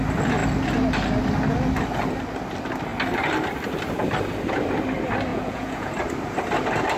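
Excavator's diesel engine running with a steady hum that eases off about two seconds in. Through the whole stretch come repeated sharp metallic clanks and knocks from the machine working.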